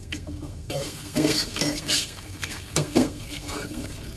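Spatula stirring and scraping thick chilli spice paste around a metal wok: irregular scrapes and light knocks against the pan as the ground paste is sautéed until cooked through.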